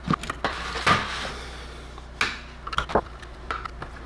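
A screwdriver and small screws clicking and knocking against the printer's sheet-metal power-supply chassis. There is a sharp clack about a second in, then a few lighter clicks.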